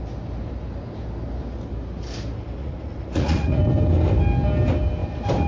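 E233-series electric train running, heard from its front cab as a steady low rumble. A little past halfway a sudden, much louder burst of wheel-on-rail clatter sets in, with clicks and squealing tones, and it eases off near the end.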